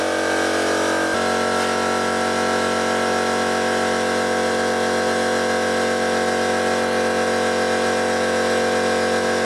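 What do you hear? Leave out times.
Air compressor running steadily while a tractor's front tyre is inflated through an air-line chuck on the valve.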